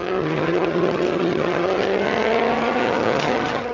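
Prototype race cars accelerating hard through a corner, one engine's note rising steadily in pitch over the noise of the rest of the field, as the pack gets back up to speed at a restart after a safety car.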